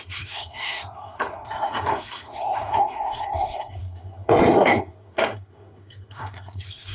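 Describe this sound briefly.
Dishes washed by hand at a sink: a sponge scrubs plastic and metal utensils in many short, scratchy rubbing strokes.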